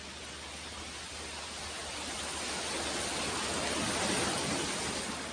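Sea surf breaking on a pebble shore: a steady wash of noise that swells to its loudest about four seconds in as a wave comes in, then eases off.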